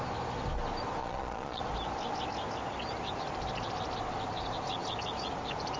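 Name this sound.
songbird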